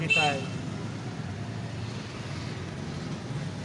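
Steady low rumble of street background noise, like distant traffic, with a word of speech at the very start.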